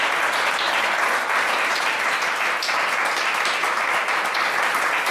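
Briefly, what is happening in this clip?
A congregation applauding.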